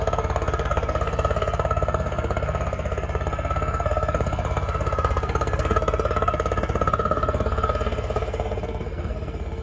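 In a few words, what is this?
outboard motor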